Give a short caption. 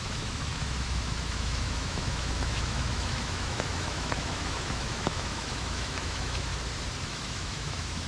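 Steady rain falling on leaves and the ground, an even hiss with scattered drop ticks and a low rumble underneath.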